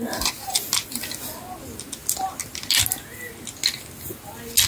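Scattered faint plastic clicks from a Transformers Studio Series 86 Brawn action figure's joints and parts as its legs are split apart, the loudest about three seconds in and another near the end.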